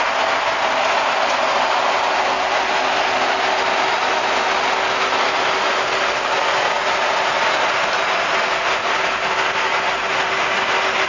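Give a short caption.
Steady airflow and engine noise in a jet airliner's cockpit at high-altitude cruise, an even hiss with a constant hum underneath.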